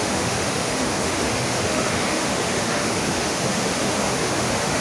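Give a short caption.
Panasonic FM15E2 ceiling fan running steadily at speed 5, the highest of its five speeds: a constant, even rush of air from the spinning blades.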